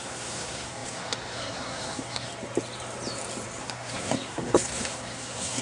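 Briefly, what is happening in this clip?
Outdoor yard ambience.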